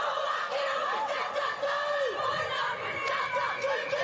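A women's team performing a Māori haka: a group of women chanting and shouting the war cry together.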